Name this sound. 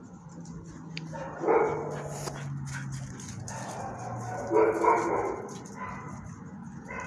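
dog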